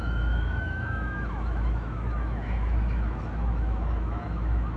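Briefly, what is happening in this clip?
Several fireboat sirens wailing at once, their pitches rising and falling out of step with one another, over a steady low rumble.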